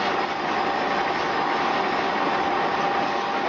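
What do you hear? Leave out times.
Radiator recycling machine (copper–aluminium radiator cutter and separator) running.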